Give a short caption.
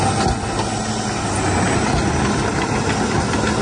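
Heavy diesel engine of earthmoving machinery running, its low drone shifting in pitch with load.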